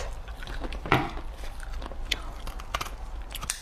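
Cooked beef tripe being pulled and torn apart by gloved hands in thick sauce: a run of wet crackles and snaps, the sharpest about a second in. The tripe is tough and rubbery.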